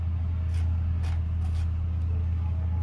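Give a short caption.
A steel trowel scraping and clicking against mortar and a glass block: a handful of short scrapes and taps.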